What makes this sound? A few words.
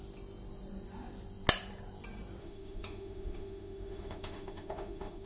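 rice cooker switch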